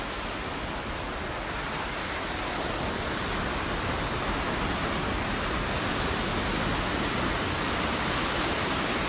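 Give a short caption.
Heavy surf from a rough sea.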